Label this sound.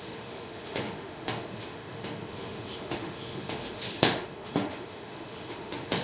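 knocks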